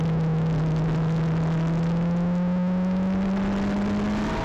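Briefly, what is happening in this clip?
Sport motorcycle engine heard onboard, very loud: a steady note that sags slightly through a long corner.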